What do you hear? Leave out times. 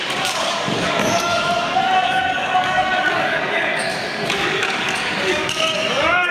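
Ball hockey play in an indoor arena hall: many overlapping voices of players and spectators shouting and calling out, with scattered sharp clacks of sticks and the ball hitting the floor and boards.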